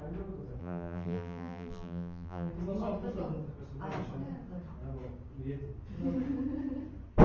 Maribor, Kibla - a silent place under the roof
Maribor, Slovenia, 18 November 2011, ~14:00